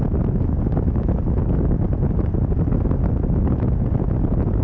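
Steady rush of wind buffeting the camera microphone during tandem paraglider flight, a loud, even low rumble.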